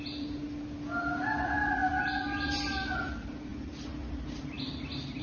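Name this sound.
rooster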